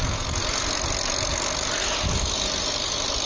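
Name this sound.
wind noise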